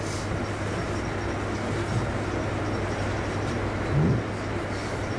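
Steady rushing background noise with a constant low hum underneath, and a brief faint low sound about three and a half seconds in.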